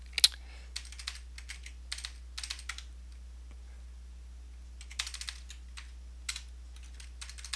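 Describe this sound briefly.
Computer keyboard typing: scattered keystrokes in small irregular clusters, over a faint steady low hum.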